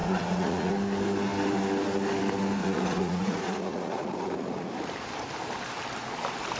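Jet ski engine running at speed, a steady drone that fades about three and a half seconds in, leaving a steady rushing noise.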